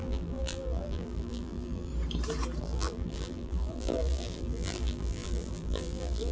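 Eating sounds of fried chicken being picked apart by hand and chewed: scattered small clicks and soft mouth noises, with one sharper click about three and a half seconds in, over a low steady hum.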